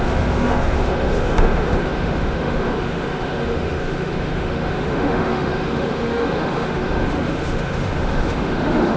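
A steady mechanical hum, like a motor or engine running, over outdoor background noise. It cuts off suddenly near the end.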